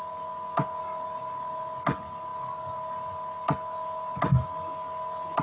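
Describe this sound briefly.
Computer mouse clicks: about eight short, sharp clicks at irregular intervals, a couple of them in quick pairs, over a steady high hum.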